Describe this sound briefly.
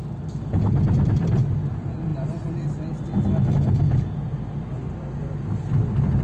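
Steady engine and road noise of a moving car heard from inside the cabin.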